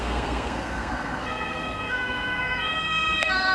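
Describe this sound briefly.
Road traffic passing.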